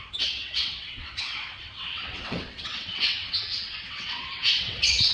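Caged pet birds chirping: short high calls repeated irregularly, about one or two a second, with a few soft taps near the end.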